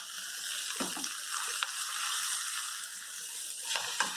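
Hot oil with mustard seeds sizzling in a small iron tempering ladle: a steady hiss with a few light clicks, as the tempering is poured into beetroot pachadi.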